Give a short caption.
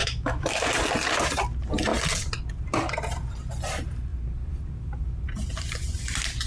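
Cardboard trading-card hobby box being torn open and its foil card packs pulled out and handled.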